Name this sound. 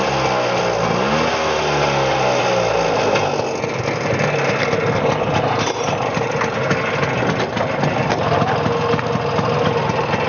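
auto-rickshaw engine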